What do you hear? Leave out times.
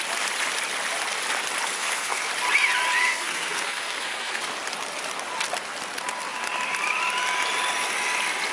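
Steady rain falling on wet pavement and puddles, a continuous hiss of water.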